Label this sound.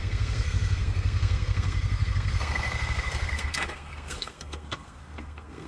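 motorcycle engine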